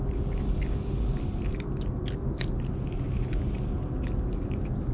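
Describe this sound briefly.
Stray cats crunching dry kibble.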